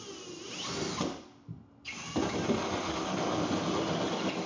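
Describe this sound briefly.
Power drill cutting a 2.5-inch hole through drywall.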